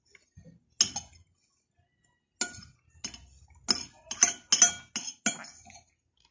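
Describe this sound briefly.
Metal spoon and fork clinking against a white bowl while eating.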